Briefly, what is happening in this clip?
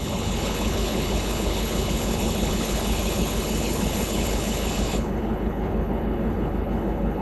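Diesel engine of a Sri Lanka Railways Class S13 diesel multiple unit running steadily.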